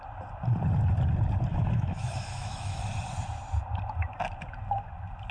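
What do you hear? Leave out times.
Scuba diver breathing through a regulator underwater.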